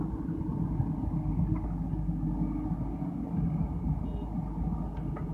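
JCB backhoe loader's diesel engine running steadily as the backhoe bucket digs into the soil, with a few faint clicks near the end.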